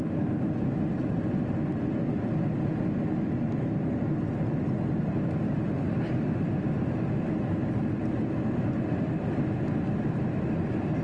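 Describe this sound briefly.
Boeing 747-400's Rolls-Royce RB211 turbofans at takeoff thrust, heard inside the cabin over the wing: a loud, steady rumble through the takeoff roll and initial climb.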